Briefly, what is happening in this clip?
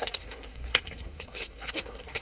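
Close-miked eating of spicy stir-fried noodles and fried chicken: wet chewing, slurping and mouth smacks, with many sharp clicks throughout.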